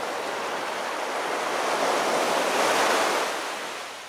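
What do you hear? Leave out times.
Sea surf washing up a sandy beach among rocks.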